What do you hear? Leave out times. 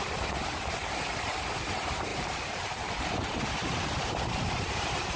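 Sea surf washing and breaking against rocks, a steady rushing noise, with gusts of wind noise on the microphone.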